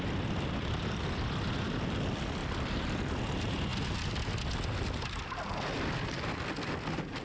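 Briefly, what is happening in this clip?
Racing go-kart's Predator 425 single-cylinder engine running at race speed, heard from an onboard camera.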